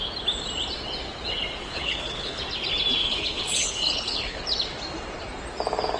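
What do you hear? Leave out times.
Forest birdsong.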